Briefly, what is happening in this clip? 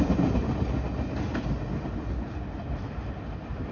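R68 subway train running past with wheels clacking on the rails, loudest as the last cars go by.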